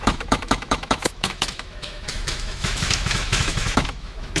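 Airsoft guns firing: a rapid string of sharp cracks, about eight in a second and a half, then two single shots near the end.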